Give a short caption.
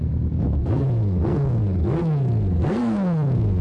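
2010 Suzuki Hayabusa GSX1300R inline-four running through an aftermarket Race Fit slip-on exhaust, idling between repeated throttle blips. The revs climb sharply and drop back, often two or three blips in quick succession.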